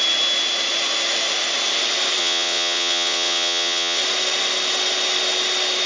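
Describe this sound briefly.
Electric hand mixer running fast, its whisk attachment spinning a cardboard paper towel tube to wind yarn.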